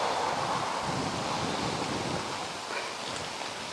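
Steady rushing wind, easing slightly toward the end.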